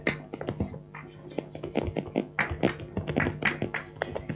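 Chalk writing on a blackboard: a quick, irregular run of light taps and short scrapes as letters are written, over a faint steady room hum.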